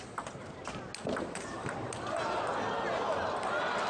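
Table tennis rally: a quick series of sharp clicks as the celluloid-type ball strikes the paddles and table. About two seconds in, the rally ends and a crowd starts cheering and clapping, getting louder toward the end.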